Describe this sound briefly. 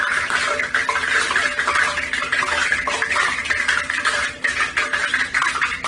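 Stovetop noise from a lidded metal pot being handled: a steady crackling hiss with frequent small clinks and clatters.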